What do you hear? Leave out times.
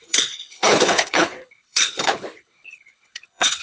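Rocks clinking and knocking against one another and against tools as landslide stones are loaded into steel wheelbarrows and pried from the rubble: a run of sharp separate impacts.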